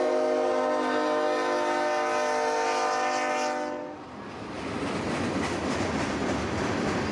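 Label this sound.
freight train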